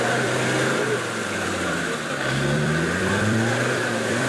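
Land Rover Defender 110 Td5's five-cylinder turbodiesel engine working through deep mud: running steadily, dipping about two seconds in, then revving up.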